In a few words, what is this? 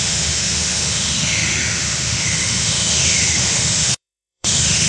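animal calls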